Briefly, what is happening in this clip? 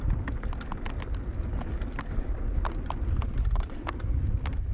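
Cannondale Claymore mountain bike running fast down a dirt singletrack: tyres rumbling over the ground, wind on the microphone, and constant rattling and clacking over the bumps, the chain slapping about with no chain guide fitted.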